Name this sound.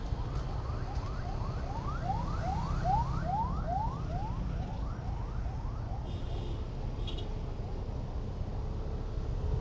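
siren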